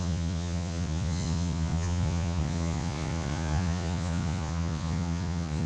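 Steady low motor rumble, with a few faint high chirps about one to one and a half seconds in.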